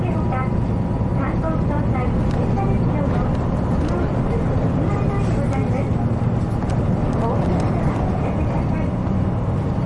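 A 1996 Hino Blue Ribbon KC-RU1JJCA route bus driving, heard from inside the cabin: a steady low engine and running drone, with short, scattered higher-pitched sounds over it.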